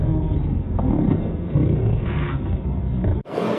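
Muffled low rumble and murmur of onlookers around a pool table, with a sharp click about a second in.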